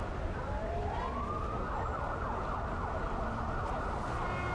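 Emergency-vehicle siren, its pitch rising in a long wail and then switching to a fast up-and-down yelp, over a steady low city rumble.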